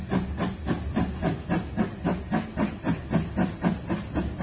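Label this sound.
steam locomotive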